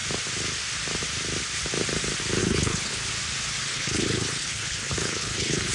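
Tabby-and-white cat purring softly while being stroked, the low purr swelling and fading with its breathing about every second and a half.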